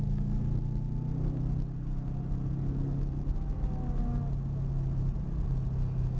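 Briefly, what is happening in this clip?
Car engine and road noise heard from inside the cabin, running steadily at an easy parade-lap pace with no hard revving.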